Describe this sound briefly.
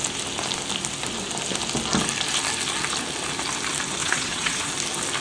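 Boiled salt potato pieces frying in hot oil and butter in a frying pan, a steady sizzle as the pan is shaken to move them about.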